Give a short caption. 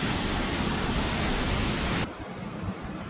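Heavy typhoon rain and wind making a loud, even rushing hiss.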